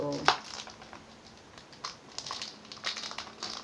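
Product packaging being crinkled and handled as it is worked open, with irregular crackles that come thicker in the second half.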